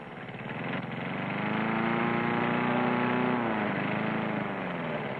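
Petrol lawnmower engine running hard with a rapid pulsing beat. Its pitch climbs, holds, drops about three seconds in, then dips and starts climbing again.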